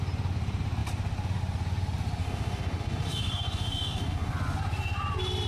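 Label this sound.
motorcycle engine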